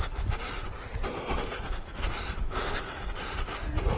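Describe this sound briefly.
A runner's heavy breathing while running.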